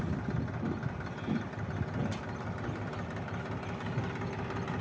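Massey Ferguson 1035 DI tractor's three-cylinder diesel engine running steadily with a knocking beat, powering the hydraulic tipper that tilts the loaded sand trailer.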